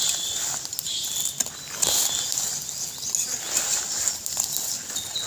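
Irregular rustling, scraping and snapping of dry leaves, twigs and soil as ground is cleared by hand, with one louder snap a little before three and a half seconds in. A faint high chirping comes and goes behind it.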